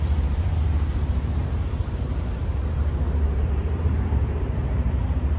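A heavy diesel truck engine idling with a steady low rumble.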